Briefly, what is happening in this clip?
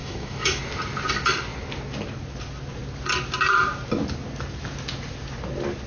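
A few scattered light clicks and clinks of small hard objects being handled.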